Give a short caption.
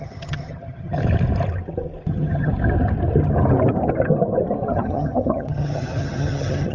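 Seawater sloshing and splashing with a low rumbling noise as waterlogged rubbish is dragged up out of a harbour.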